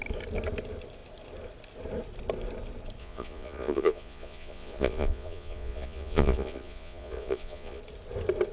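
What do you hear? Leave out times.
Muffled underwater water noise picked up by a camera held just below the surface, steady throughout, with a handful of sharp clicks and knocks.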